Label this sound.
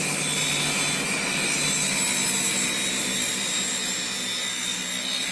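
table saw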